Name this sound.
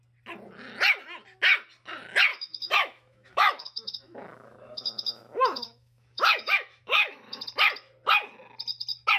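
dog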